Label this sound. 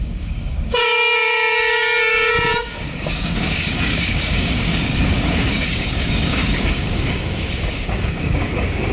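train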